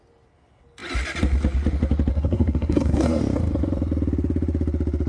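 A 2003 Yamaha Raptor 660's single-cylinder four-stroke engine, fitted with a White Brothers exhaust, starting up about a second in on its first start of the day. It catches at once and settles into a steady, evenly pulsing idle.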